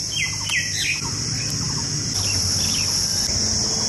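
Steady high-pitched drone of insects, with a few short bird chirps in the first two seconds.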